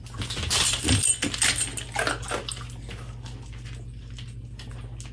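A dog vocalizing in a short burst of about two seconds, loudest a little over a second in.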